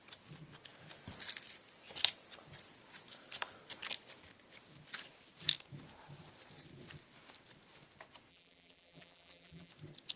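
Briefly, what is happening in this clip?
Glittery slime with beads mixed in being poked and pressed by fingers: irregular sticky clicks and crackles, with a few sharper pops.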